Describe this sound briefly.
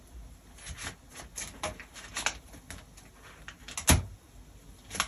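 Sphynx cat settling into a round corrugated-cardboard scratcher bed: a run of soft scratchy rustles and clicks.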